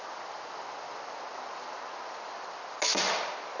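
A crossbow fired once about three seconds in: a sharp snap of the string and limbs as the bolt is released, dying away quickly.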